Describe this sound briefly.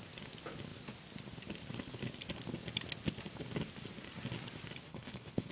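Wood fire burning in a kitchen wood stove's firebox, crackling and popping irregularly over a low rumble of the flames.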